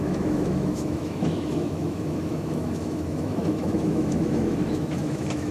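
Steady engine drone and road noise heard from inside a moving vehicle as it drives through city streets, with a low hum holding a constant pitch.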